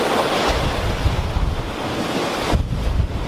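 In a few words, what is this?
ocean waves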